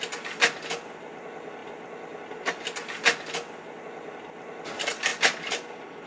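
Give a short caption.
A slide projector running with a steady fan hum.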